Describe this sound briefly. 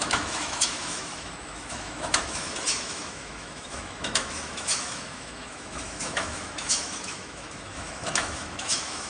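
Automatic wire mesh panel welding machine running in its cycle.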